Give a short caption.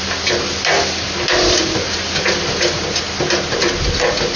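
Scattered metallic knocks and clanks with brief ringing as a rusted perforated steel panel is worked by hand and with a hammer.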